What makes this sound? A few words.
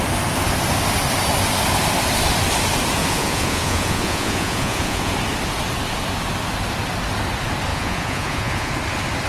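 car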